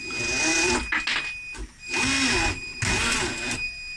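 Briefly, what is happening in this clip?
Electric drive motor and gears of a radio-controlled dump truck running in two short bursts with a high whine, broken by sharp clicks as the drivetrain jumps and locks up: the differential has broken gear teeth.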